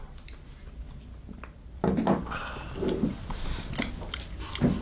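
Mouth and throat noises of someone tasting a shot of liquor: a few short swallowing and lip-smacking sounds, starting about two seconds in after a quiet stretch.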